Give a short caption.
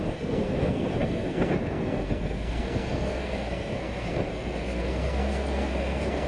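Wind rushing over a helmet-mounted camera's microphone while cycling, mixed with road and traffic noise.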